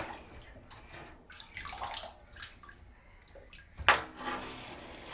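Bathwater splashing and sloshing in a bathtub as a small child moves about in it, with one sharper hit about four seconds in.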